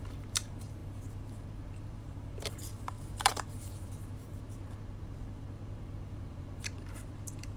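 A few small sharp clicks and lip smacks from applying lipstick and pressing the lips together, the loudest about three and a half seconds in and more near the end, over a steady low hum.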